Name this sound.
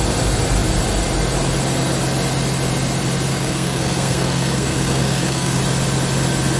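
lathe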